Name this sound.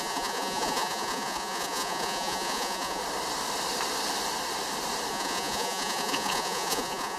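tyre noise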